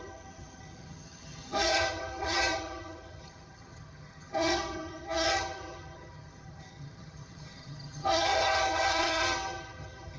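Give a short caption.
Lead GE AC4400CW diesel locomotive's air horn sounding a series of chord blasts of varying length for the grade crossing.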